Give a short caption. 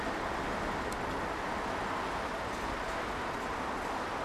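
Jet airliner engines: an Airbus A320-family jet rolling out on the runway after landing, a loud steady rush.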